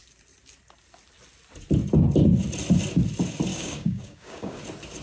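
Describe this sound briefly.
Hands working a cable and tools at a wall.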